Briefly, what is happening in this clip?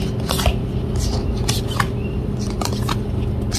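Pokémon trading cards handled in a stack as they are slid off and flipped through by hand.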